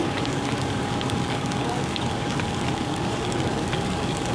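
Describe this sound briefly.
Brush fire burning in dry grass and scrub.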